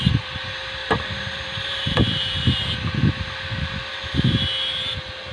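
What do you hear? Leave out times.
Steel rebar being bent by hand into stirrups with a hand bending bar on a nailed wooden jig: scattered sharp metal clicks and clinks, with low knocks of the bar against the wood.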